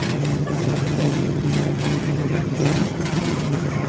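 Steady rumbling and rattling of a small open-sided passenger ride vehicle in motion, heard from on board.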